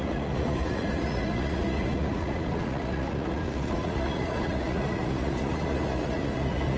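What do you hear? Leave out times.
Freight cars of a mixed freight train (covered hoppers and boxcars) rolling past close by. A steady, loud rumble of steel wheels on rail, with clatter and thin squealing tones from the wheels.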